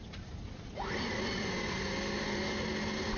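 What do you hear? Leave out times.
Electric stand mixer running as it beats eggs into cream cheese batter.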